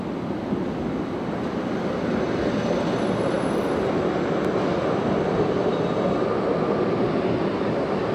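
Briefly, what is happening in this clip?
Tram rolling along rails set in a cobbled street, passing close by, mixed with a car's tyres on the cobblestones: a steady rumble that grows gradually louder as the tram draws near.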